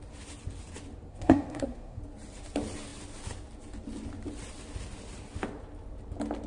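Frozen peeled amla (Indian gooseberries) dropped one at a time into a steel pot of boiling water, each landing with a sharp knock or plop, the loudest about one and a half seconds in. The boiling water bubbles steadily underneath.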